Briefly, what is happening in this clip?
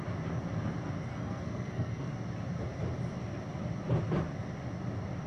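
Blackpool tram running along its track, heard from inside the car.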